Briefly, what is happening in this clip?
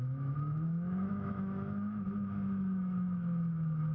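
Citroën AX rally car engine from inside the cabin, revving hard under load, its pitch climbing and dropping again and again through gear changes and lifts.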